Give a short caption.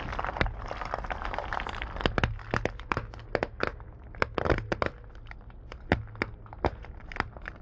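Car tyre rolling over a heap of paintballs, the shells cracking and popping in quick, irregular succession over a steady low rumble.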